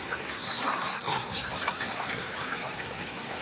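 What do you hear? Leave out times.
Small songbirds chirping over and over in short, high notes that slide downward, over a steady trickle of running water.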